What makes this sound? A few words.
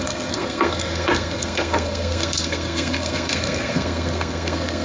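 frying pan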